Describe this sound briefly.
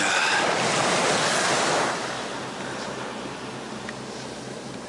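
Sea waves washing on a beach, with wind on the microphone.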